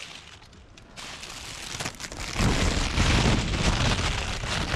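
Thin plastic bag crinkling and rustling right against the microphone, turning loud about two and a half seconds in.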